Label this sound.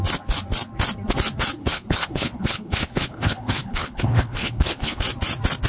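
MIG welder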